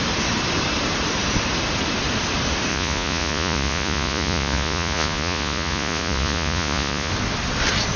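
Steady, even rushing noise of the forest surroundings. A single sharp click comes about five seconds in, and a brief higher scratch just before the end.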